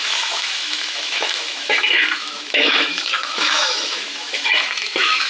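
Metal spoon stirring chopped tripe and onions frying in a pan: a sizzle that swells with each irregular stroke, with sharp clinks of the spoon against the pan.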